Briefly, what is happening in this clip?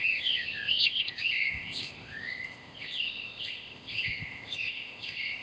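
A dense chorus of small birds chirping and twittering without pause, short high calls overlapping one another.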